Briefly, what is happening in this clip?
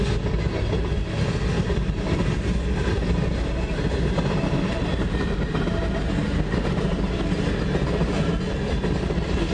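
Freight cars, open hoppers and boxcars, rolling past: a steady, unbroken noise of steel wheels on the rails.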